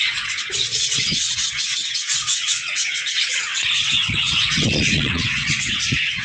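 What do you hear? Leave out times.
A flock of budgerigars chattering, chirping and squawking without a break.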